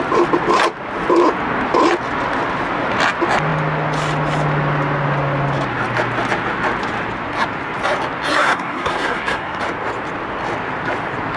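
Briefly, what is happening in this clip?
Homemade dryer-vent brush, a toilet-snake cable with zip-tie bristles, scraping and rattling inside the dryer exhaust pipe as it is worked in by hand to loosen lint and dust. The sound is a steady rasping full of sharp clicks.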